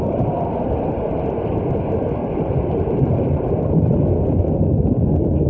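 A steady, muffled low rumbling noise with no distinct events.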